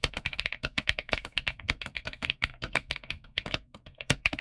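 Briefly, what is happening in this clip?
Continuous typing on an AK820 Max mechanical keyboard with an FR4 plate, Avocado linear switches and dye-sub PBT Cherry-profile keycaps: a dense, fast run of keystrokes broken by a few short pauses, heard close up.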